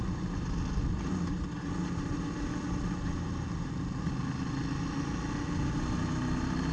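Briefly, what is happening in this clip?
Motorcycle engine running under way, its pitch climbing several times as the bike accelerates, over a heavy rumble of wind noise on the bike-mounted microphone.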